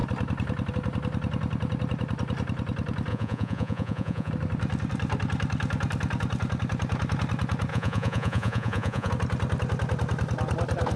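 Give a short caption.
Two-wheel hand tractor's single-cylinder diesel engine running steadily under load as it works through wet paddy mud, with a fast, even beat of firing pulses.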